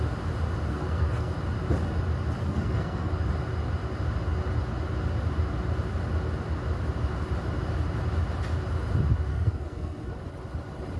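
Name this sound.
machinery hum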